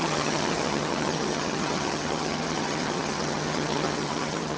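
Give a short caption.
Sea surf breaking and washing against shore rocks, a steady rush that swells and ebbs slowly.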